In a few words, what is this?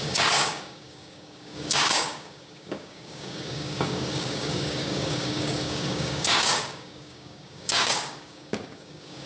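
nail gun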